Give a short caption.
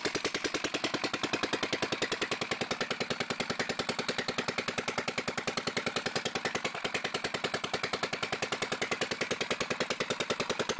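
1953 Teijo 3 hp single-cylinder marine inboard engine running steadily with a fast, even firing beat.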